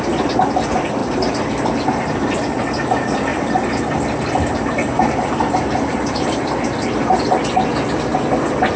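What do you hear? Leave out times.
Aquarium water bubbling and trickling steadily, with small drip-like plinks scattered throughout.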